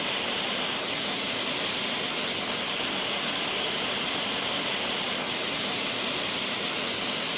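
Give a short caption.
White noise played through an Edifier D12 Bluetooth speaker: a loud, steady hiss. Its tone shifts several times as the front grille is held in front of the drivers and taken away again, showing how the grille colours the speaker's sound.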